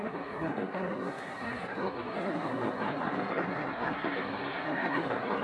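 Boeing 757's two turbofan engines running at taxi power: a steady jet rush with a faint high whine over it, growing slightly louder toward the end.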